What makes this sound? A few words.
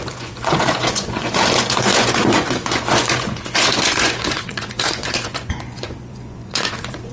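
plastic bag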